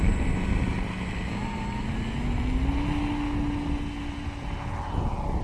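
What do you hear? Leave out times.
Electric RC model T-28 Trojan's motor and propeller running at a steady pitch on the ground.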